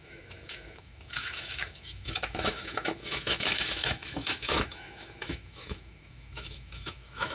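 A paper envelope being torn open by hand, with paper rustling and crinkling; the loudest rips come about three and a half to four and a half seconds in, followed by quieter handling of the card inside.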